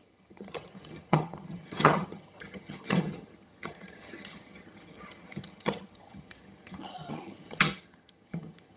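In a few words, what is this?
plastic packaging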